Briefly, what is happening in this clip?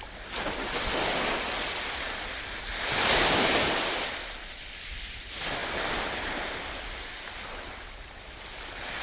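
Waves washing ashore.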